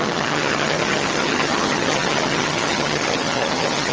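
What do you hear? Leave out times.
Stream water rushing steadily, an even, continuous wash of sound.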